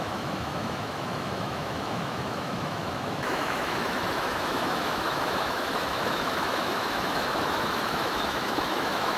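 Steady rushing of flowing river water, which gets louder and brighter about three and a half seconds in.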